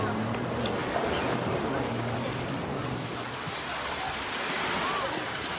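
Small sea waves breaking and washing onto a pebble beach: a steady hiss of surf.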